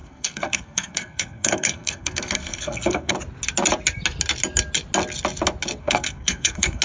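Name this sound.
chopsticks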